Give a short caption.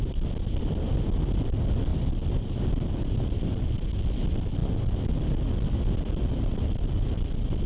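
Wind buffeting an outdoor nest-cam microphone: a loud, steady low rumble with no distinct events, over a faint steady high tone.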